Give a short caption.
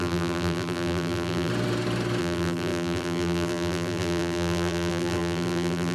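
Engine running steadily at one constant speed, an even hum with no revving.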